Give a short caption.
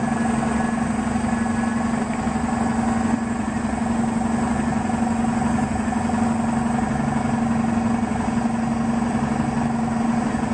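City transit bus idling at the curb.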